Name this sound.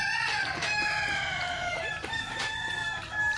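rooster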